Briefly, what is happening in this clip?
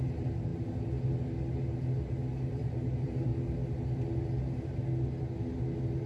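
Jet airliner cabin noise while taxiing: a steady low rumble with a constant hum from the engines at taxi power, heard from inside the cabin.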